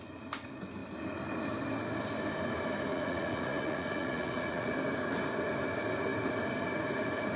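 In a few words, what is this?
forge burner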